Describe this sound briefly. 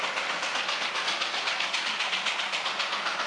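Darjeeling Himalayan Railway B-class saddle-tank steam locomotive working hard, with a fast, steady run of exhaust chuffs.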